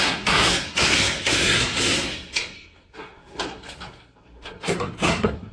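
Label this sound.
impact wrench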